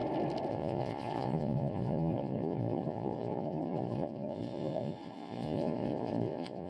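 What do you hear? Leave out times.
Scuba dive recorded underwater through a camera housing: a steady muffled rumble of water noise.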